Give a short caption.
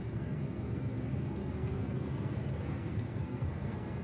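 Steady low rumble of street traffic, with a few light clicks and taps from metal tongs and a plastic food box being handled.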